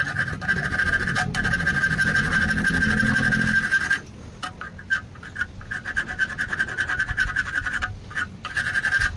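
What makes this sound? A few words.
angle grinder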